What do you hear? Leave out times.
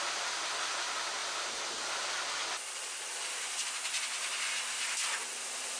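High-velocity pet dryer blowing a steady hiss of air through a big dog's thick coat.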